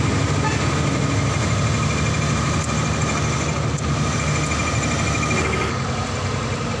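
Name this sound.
truck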